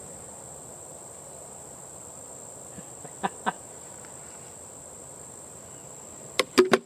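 Steady high-pitched chirring of insects. Two short faint clicks come a little past halfway, and three louder sharp clicks come near the end.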